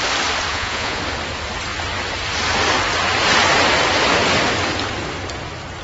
尖山村, Huxi Township - At the beach
At the beach, Sound of the waves
Zoom H2n MS +XY
Husi Township, 204縣道